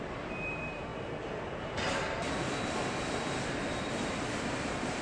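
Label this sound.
factory machinery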